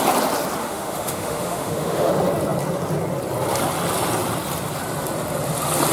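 Airbus A320-232 climbing overhead after takeoff, its IAE V2500 turbofan engines giving a steady rumble that swells near the end, with some wind noise on the microphone.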